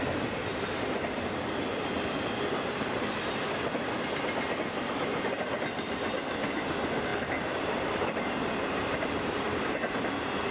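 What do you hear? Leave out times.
Double-stack intermodal freight train passing close by: a loud, steady noise of steel wheels rolling on the rails under the container well cars.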